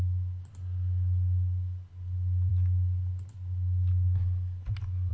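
A loud, steady low hum that dips briefly about every second and a half, with a few soft computer mouse clicks.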